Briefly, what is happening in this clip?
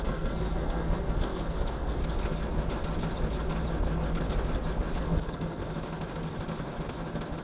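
Heavy truck engine idling, heard from inside the cab: a steady hum over a deep rumble.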